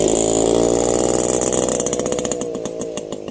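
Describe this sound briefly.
Small motorcycle engine running while the bike is ridden on a dirt track, heard in several cut-together stretches.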